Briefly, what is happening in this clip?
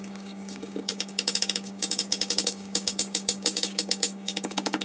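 Kitchen knife rapidly mincing thawed champignon mushrooms on a plastic cutting board: quick runs of sharp chopping strokes against the board, broken by a few short pauses.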